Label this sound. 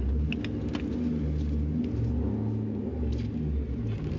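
car engine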